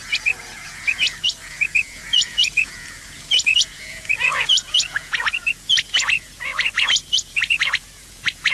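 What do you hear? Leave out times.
Quail calling over and over in short, sharp notes, grouped in twos and threes, some sliding steeply down in pitch, with softer, lower chirps between them.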